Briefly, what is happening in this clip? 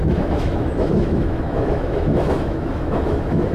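Running sound of the KiHa 110 series diesel railcar KiHa 110-135 (DMF14HZA engine), heard from inside the car while it travels: a steady low rumble of engine and wheels on the rails. Irregular clacks come as the wheels cross rail joints.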